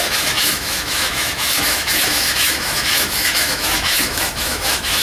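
Large kitchen knife sawing back and forth through the stacked pleats of a pleated blackout blind, guided along a steel square, in quick scraping strokes of about three a second.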